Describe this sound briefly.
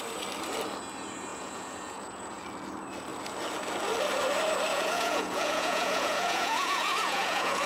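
Scale RC rock crawler's brushed electric motor and gear drivetrain whining as it crawls over rock and dirt, the pitch rising and falling with the throttle, together with tyres scrabbling on the surface.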